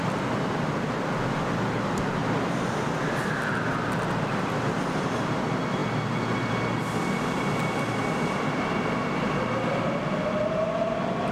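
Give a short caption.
Seoul Subway Line 9 electric train pulling out of an underground station: a steady rumble of the moving train.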